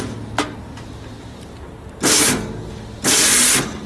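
Stainless-steel beef skin removal machine running with a steady low hum, with three loud bursts of harsh noise, each about half a second, as a piece of beef hide is drawn through it: at the start, about two seconds in and about three seconds in.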